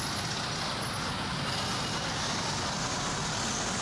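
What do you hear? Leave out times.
Many small motorcycle engines running together at low speed in a dense jam, making a steady, even din of engine noise.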